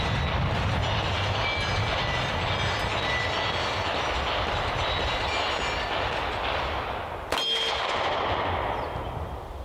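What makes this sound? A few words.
gunshot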